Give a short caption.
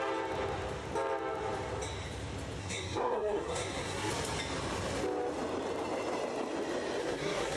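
Locomotive horn sounding the grade-crossing pattern, long, long, short, long.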